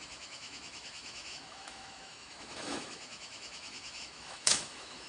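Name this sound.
insects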